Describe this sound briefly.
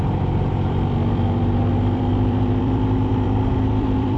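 Quad bike (ATV) engine running under load, heard from on board. It runs steadily, its pitch dipping and climbing again a few times as the throttle changes.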